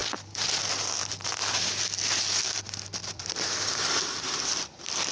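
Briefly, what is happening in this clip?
Dense crackling, rustling noise over a steady low hum, with a few sharp clicks; it cuts out briefly several times.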